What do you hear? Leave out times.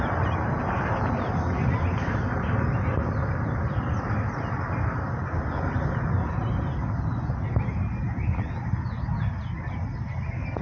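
Many small birds chirping over a low, steady noise that slowly fades, with three sharp clicks at intervals.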